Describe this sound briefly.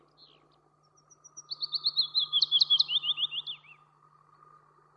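Willow warbler singing.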